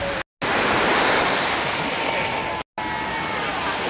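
Small waves washing onto a sandy beach, a steady rushing hiss, broken twice by short gaps of silence where the recording cuts.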